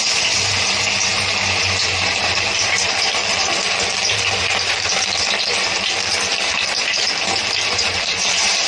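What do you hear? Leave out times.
Marinated chicken pieces deep-frying in hot oil in a steel kadai: a steady bubbling sizzle full of fine crackling pops.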